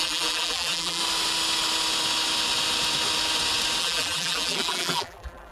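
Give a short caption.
Ryobi cordless drill boring through thin sheet metal.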